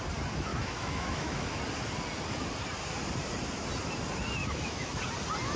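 Steady wash of ocean surf with wind rumbling on the microphone. A few faint, distant high calls rise and fall near the end.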